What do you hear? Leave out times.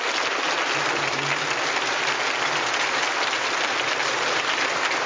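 Concert hall audience applauding steadily: a dense, even clapping from many hands that neither builds nor fades.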